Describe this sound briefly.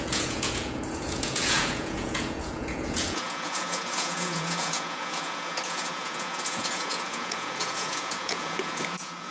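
Scattered light clicks and clinks of metal dalgona tools and pieces of brittle sugar candy on a stainless steel tray.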